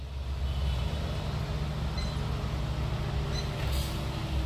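Heavy diesel vehicle engine running steadily at low speed, with a brief high hiss about four seconds in.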